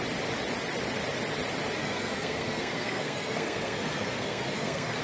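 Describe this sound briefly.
Shallow rocky river rushing over and between boulders in a small cascade: a steady, even rush of water.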